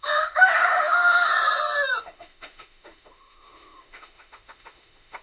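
A rooster crows once, loud and about two seconds long, its pitch dropping at the end. Afterwards hens cluck softly, with scattered light clicks.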